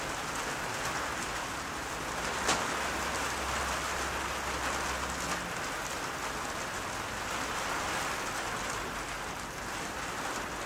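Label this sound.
rain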